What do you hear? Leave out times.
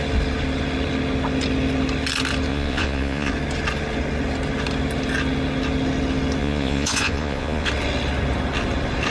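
Tortilla chips crunching as they are bitten.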